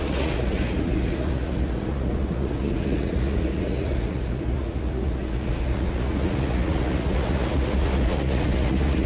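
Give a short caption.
CSX ET44AH freight locomotive sounding its multi-chime air horn in four blasts, long, long, short, long, the grade-crossing signal. The pitch drops during the third blast as the locomotive passes. The horn gives way to the loud rumble and clickety-clack of the empty autorack cars rolling by.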